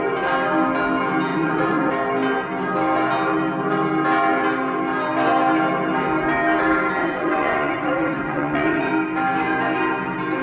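Church bells pealing: several bells ringing together continuously in an overlapping, unbroken peal, rung for a church procession.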